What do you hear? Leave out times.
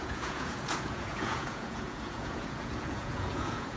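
Sea water washing and lapping through a narrow rock gully, with wind rumbling on the microphone.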